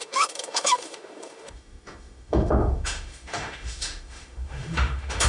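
Two short rising squeaks about half a second apart, followed by slipper footsteps on a tiled floor and a door handle being worked near the end.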